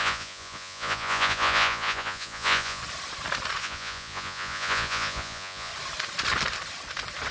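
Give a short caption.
Hurricane-force wind blowing across a sailboat's cockpit and rigging, buffeting the microphone in gusts.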